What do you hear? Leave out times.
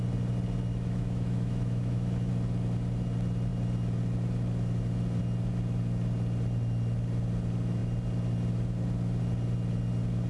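Beechcraft Bonanza's piston engine and propeller droning steadily in the cabin on final approach.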